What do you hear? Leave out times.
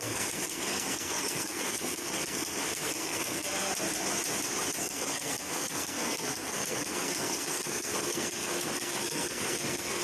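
Heidelberg SORKZ two-colour sheet-fed offset press running at speed: a steady, rapid mechanical clatter from the feeder, grippers and cylinders as sheets are fed through.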